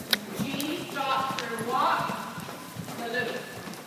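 A horse's hoofbeats at a jog, quiet and irregular, under faint voices.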